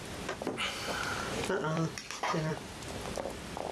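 Serving utensils clinking and scraping in a pan of pasta as food is served out, a few short clicks spread through, with a couple of brief vocal sounds around the middle.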